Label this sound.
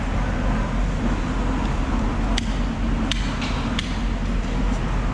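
cleaver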